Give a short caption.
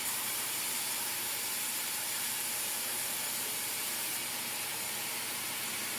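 Large sawmill band saw running steadily and cutting lengthwise through timber planks as they are fed through, a continuous mix of machine running and blade-in-wood noise.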